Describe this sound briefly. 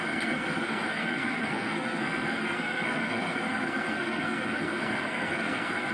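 Steady roar of a commercial gas wok range and its kitchen extraction, with a few light clicks of the metal spatula against the wok.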